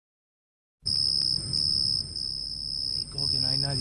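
After a second of silence, crickets trill steadily at a high pitch with short breaks, as night ambience in a track's intro. A man's voice starts speaking near the end.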